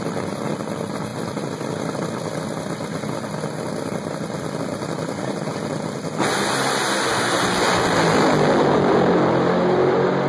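Drag racing car's engine running at the starting line, then a sudden, much louder full-throttle launch about six seconds in that stays loud as the car heads down the track.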